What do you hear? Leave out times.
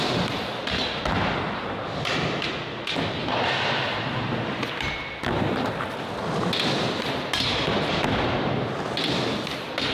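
Skateboards rolling over wooden ramps and a concrete floor, with frequent sharp clacks and thuds as tricks are popped and landed and boards hit a rail.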